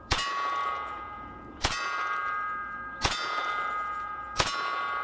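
Heritage Rough Rider single-action .22 LR revolver firing CCI Velocitor rounds four times, about a second and a half apart. Each shot is followed by the long, fading ring of a steel silhouette target being hit.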